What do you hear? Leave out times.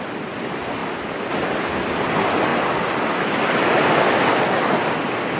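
Sea surf breaking on a sandy beach.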